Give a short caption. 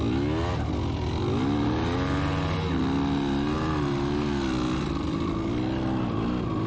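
Dirt bike engine riding over sand dunes, its revs rising and falling again and again as the throttle is worked.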